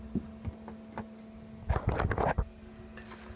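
Handling noise from a plastic quadcopter frame: a few light clicks, then a burst of knocks and clatter a little over one and a half seconds in, lasting under a second.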